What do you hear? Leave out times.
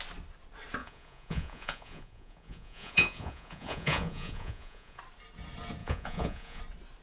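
Gas bottle knocking, clanking and scraping against the steel frame of a welding cart as it is slid into the bottle holder. The knocks are irregular.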